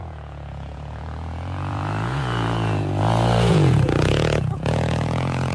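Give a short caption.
Kawasaki KLX mini dirt bike's single-cylinder four-stroke engine revving up and down as it rides through snow.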